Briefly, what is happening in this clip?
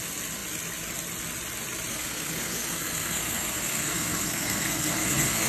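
Meat sizzling on an electric grill plate, a steady hiss that grows gradually louder.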